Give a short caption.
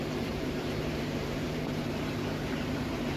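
Steady hum and even hiss of running aquarium equipment: air pumps, filters and air stones bubbling in the fish tanks.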